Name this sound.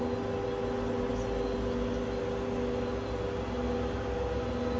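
diesel locomotive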